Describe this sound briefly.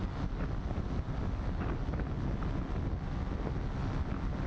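Paramotor engine running steadily in flight, largely buried under heavy wind buffeting on the microphone.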